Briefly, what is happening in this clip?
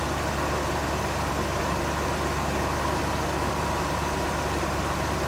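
Truck engine idling steadily with a constant low hum.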